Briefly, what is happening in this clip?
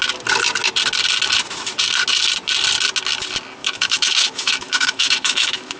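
Lipstick cases clicking and clattering against one another as they are picked out of a drawer organiser and gathered by hand, in quick irregular runs of clicks with short pauses between them.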